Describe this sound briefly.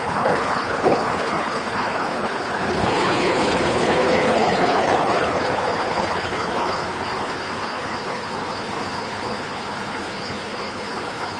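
Insects trilling steadily.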